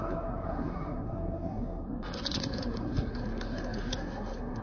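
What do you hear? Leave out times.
Fishing gear being handled while a fly rod is set up: scattered clicks, scrapes and crunches, with a small knock late on, over steady background noise.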